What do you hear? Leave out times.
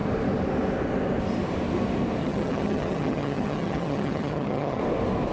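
Passenger train running at speed, heard from inside the carriage: a steady, loud rumble of the wheels on the rails and the car moving, with no letup.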